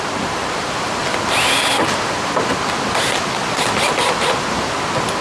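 Cordless drill run in one short burst about one and a half seconds in, its whine rising and falling within about half a second, followed by a few faint clicks.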